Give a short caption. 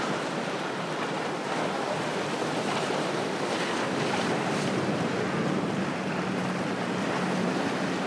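Outboard-powered center console boats running at speed through choppy water: engines droning as they pass, hulls rushing through the wake, with surf and steady wind on the microphone throughout.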